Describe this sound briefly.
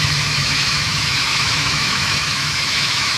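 Pressure washer spraying a high-pressure water jet onto stainless steel kitchen equipment, blasting off a coat of grease: a loud, steady hiss.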